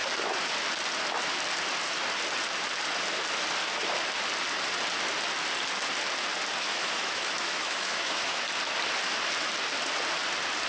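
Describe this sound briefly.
Heavy rain falling steadily, with scattered louder drops striking close by.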